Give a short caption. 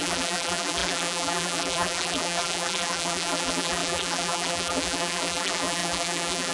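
Steady, even rushing of a waterfall, a constant hiss that does not change.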